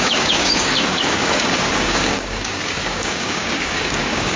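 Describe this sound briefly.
Steady rain falling on leaves.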